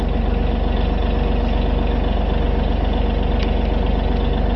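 Small John Deere compact tractor engine idling steadily.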